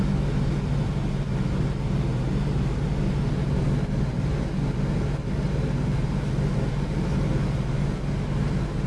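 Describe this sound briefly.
A steady, low mechanical hum.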